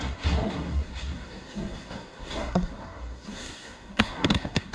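A large dog's paws and claws scuffing and thudding on a wooden floor as it walks across the room and settles onto its bed, followed near the end by a quick series of sharp knocks.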